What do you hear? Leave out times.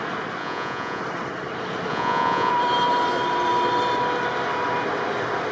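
Passenger train hauled by an electric locomotive approaching.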